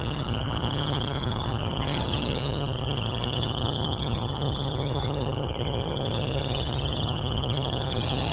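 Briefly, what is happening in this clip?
Frogs calling.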